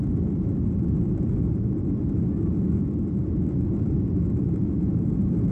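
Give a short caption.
Cabin noise of a Boeing 737-800 with CFM56-7B26 turbofans at take-off thrust, heard from a window seat over the wing.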